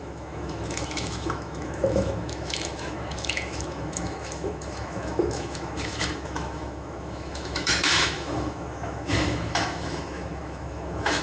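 Liquid being spooned into a blender jug: faint drips and small clinks, with one sharper knock about seven and a half seconds in.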